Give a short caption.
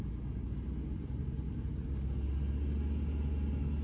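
Scania Irizar Intercentury 12.32 bus heard from inside the cabin on the move: a steady low engine drone with road rumble, its note shifting a few times as the bus changes speed.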